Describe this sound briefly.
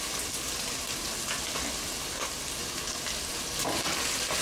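Crumbled sausage sizzling as it browns in a stainless steel stockpot.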